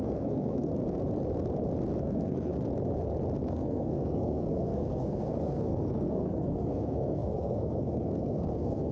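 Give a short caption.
Steady, loud, low wind rumble buffeting the microphone of a motorcyclist riding at speed.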